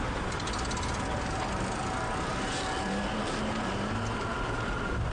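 Steady city street traffic: the rumble of passing cars and tyres, with a brief rapid ticking about half a second in.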